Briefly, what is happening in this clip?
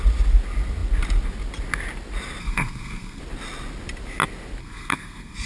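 Scattered sharp clicks and knocks of a climber's gear and boots against granite as he scrambles along a rocky ridge.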